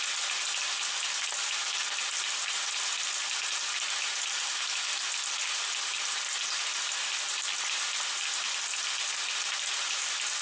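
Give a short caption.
Marinated banana-peel strips frying in oil in a non-stick pan: a steady, dense sizzle of fine crackles.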